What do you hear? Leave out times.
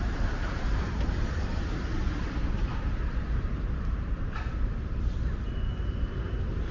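Steady city street traffic: a continuous low rumble of cars and buses passing.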